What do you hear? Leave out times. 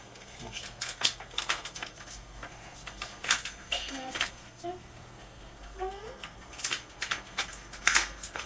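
Rapid, irregular sharp clicks and clatter of small hard objects being handled, like plastic toy parts being fitted and pulled apart.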